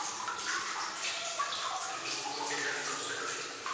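Water trickling and dripping in a cave: a continuous run of small plinks and splashes at shifting pitches.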